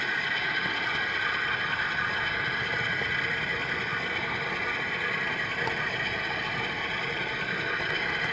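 HO-scale model train running steadily along the track: an even mechanical hum that holds at one level with no change in speed.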